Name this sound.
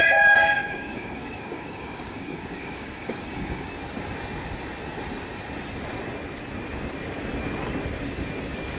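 steam whistle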